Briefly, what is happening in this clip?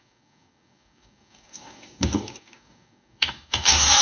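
Light clicks and taps of chainsaw parts being handled.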